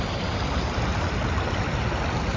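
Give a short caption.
Rain-swollen creek flowing steadily, under a low rumble of wind on the microphone.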